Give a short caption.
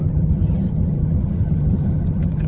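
Tour bus engine and road noise heard from inside the cabin while driving: a steady low drone.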